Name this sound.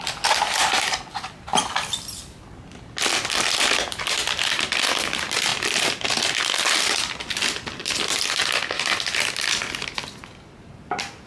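packaging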